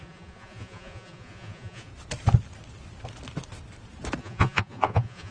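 Scattered knocks and clicks of handling an electric crepe maker and food on a wooden board: a short cluster about two and a half seconds in and a louder group around four and a half seconds in as the crepe maker is lifted and tipped.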